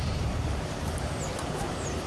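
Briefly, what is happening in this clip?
Skateboard wheels rolling over a paved path with road traffic alongside.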